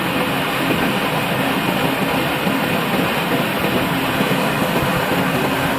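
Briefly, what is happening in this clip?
Old bandsaw sawmill running steadily.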